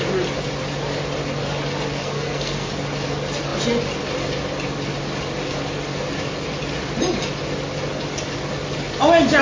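Room tone with a steady low hum, with a couple of faint brief sounds in the middle and near the end.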